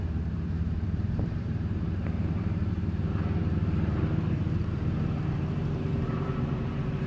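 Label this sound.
truck engine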